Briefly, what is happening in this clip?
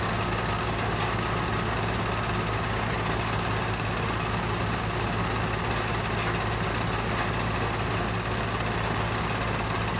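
Powerscreen Chieftain 1700 mobile screening plant running steadily while screening material, its diesel engine giving a constant low hum.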